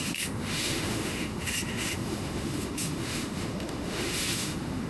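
Light clinks, scrapes and rustles of small metal alcohol-stove and windshield parts being handled and set down, with one sharp click about a third of a second in.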